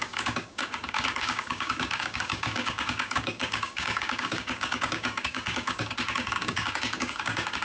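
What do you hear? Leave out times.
Keychron K2 mechanical keyboard being typed on fast and continuously: a dense stream of keystrokes broken by a few short pauses.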